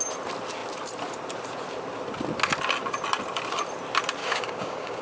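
Plastic pet-door flap being pushed by a dog, giving a scatter of sharp clicks and rattles, busiest about halfway through, over a steady background hiss.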